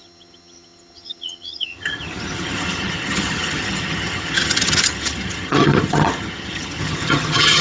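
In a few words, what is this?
grater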